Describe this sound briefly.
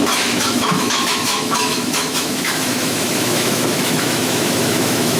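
A spoon stirring and scooping through a tub of thick, wet, finely chopped mixture.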